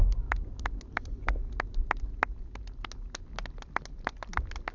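Scattered handclaps from a few spectators, several a second, over the low rumble of the last firework shells, which fades away in the first second or so.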